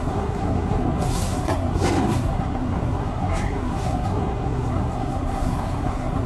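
Isuzu Erga city bus's inline-six diesel engine idling steadily, heard from inside the cabin, with a short hiss of air about two seconds in.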